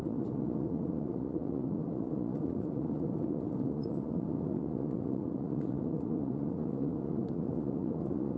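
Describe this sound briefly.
Steady cabin roar of an Airbus A321neo in flight: its Pratt & Whitney PW1100G geared turbofan engines and the rush of air past the fuselage, heard from inside the cabin over the wing.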